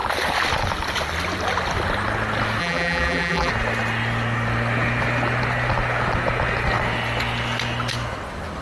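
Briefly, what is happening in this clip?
River water running through a shallow pool.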